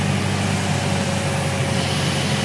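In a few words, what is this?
aircraft engine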